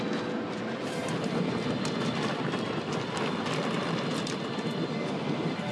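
Automatic car wash heard from inside the car: a steady rumble of spraying water and machinery, with frequent slaps and knocks as the cloth brushes scrub across the windows and body.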